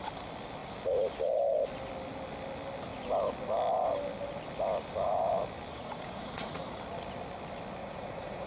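Spotted dove cooing: three calls, each a short note followed by a longer one, spread over about five seconds. A single sharp click follows a little later.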